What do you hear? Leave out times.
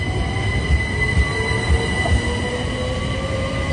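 Southern Class 377 Electrostar electric multiple unit accelerating away, its traction motors giving a whine that rises slowly in pitch over a steady rumble.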